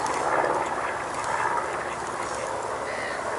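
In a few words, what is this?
animal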